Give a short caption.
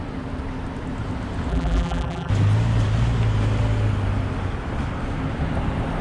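Street traffic noise.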